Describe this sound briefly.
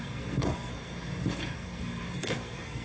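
A few hard knocks and taps of a hardcover sketchbook and a paintbrush being set down into a plastic tray on a wooden desk.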